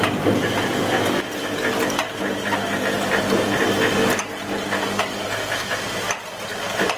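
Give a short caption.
Automatic socket-parts assembly machine running, its rotary-table stations making a continual run of quick clicks and clacks over a steady hum.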